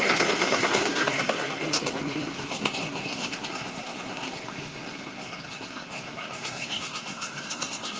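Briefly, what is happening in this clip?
Fiat 665C crawler tractor's diesel engine running steadily.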